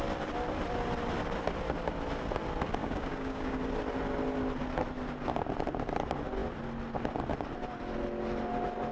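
Yamaha R1 sport bike's inline-four engine running at a steady highway cruise, its pitch nearly even, under a heavy rush of wind and road noise from riding at speed.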